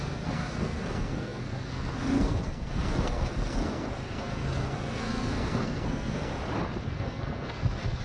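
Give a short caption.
Quad bike (ATV) engine running under throttle while riding over a rough dirt track, with wind buffeting the mounted camera's microphone.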